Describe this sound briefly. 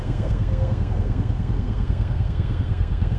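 Motorcycle engine idling with a steady low pulse.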